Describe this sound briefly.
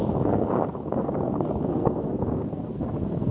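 Wind blowing across the microphone: a loud, uneven noise with a few brief clicks.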